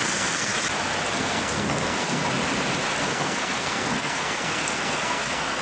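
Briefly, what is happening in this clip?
Heavy downpour hissing steadily on a paved street and pavement.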